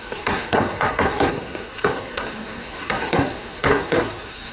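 A spatula stirring thick sorrel-and-beer sauce in an aluminium pot, with repeated uneven knocks and scrapes against the pot's side and bottom.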